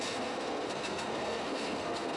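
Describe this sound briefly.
Talyllyn Railway narrow-gauge steam train running, its wheels clicking over the rail joints under a steady rumble.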